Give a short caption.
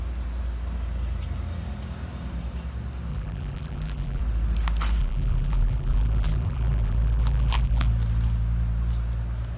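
Black plastic parcel wrap and tape crinkling and crackling as it is cut open with scissors, with a few sharp snips and crackles.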